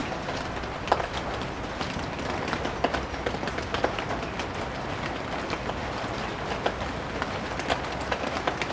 Soundscapes > Other
Rain under Roof ZoomF3 RodeNTG5 32bitFloat 250423 003 Tr2
Recording of Rain that drops on a plastic foil - very distinctive noise. Record under a glass roof. Zoom F3 Rode NTG5